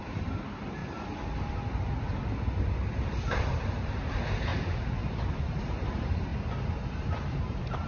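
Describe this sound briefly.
Steady low rumble of open-air ambience with faint distant voices.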